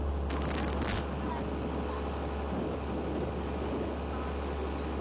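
Tour boat's engine running with a steady low drone under wind and water noise, with a brief burst of hiss about half a second in.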